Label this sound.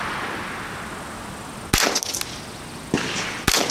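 rifle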